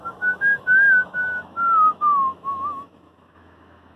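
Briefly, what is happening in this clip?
A person whistling a tune in two phrases with a short pause between them, each phrase stepping downward in pitch.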